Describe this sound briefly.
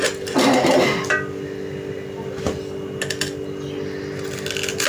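Kitchen knife chopping onion in a stainless steel plate: irregular taps and clicks of the blade against the metal, some in quick runs, over a steady low hum.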